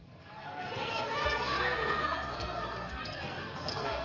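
Basketball game sound on a hardwood court: sneakers squeaking in short up-and-down chirps, and a ball bouncing with low thuds about once a second.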